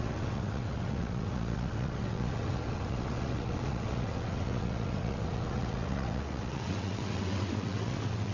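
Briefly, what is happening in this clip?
Small floatplane's engine and propeller heard from inside the cabin while landing on water. The engine drone and rushing air are loud.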